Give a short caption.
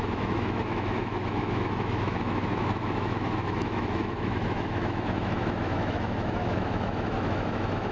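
Engine-driven rice thresher running steadily while threshing rice stalks, a loud, even machine hum under the rush of straw going through the drum.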